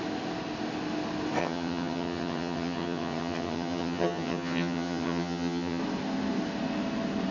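Steady electrical hum with a few short knocks as toiletries and a spray can are handled at a bathroom cabinet, the sharpest about four seconds in.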